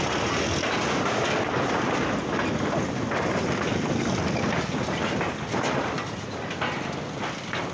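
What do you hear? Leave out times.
Loose wooden deck planks of a steel-truss plank bridge rattling and knocking as they are walked over, a rail-like clatter over a steady rushing noise.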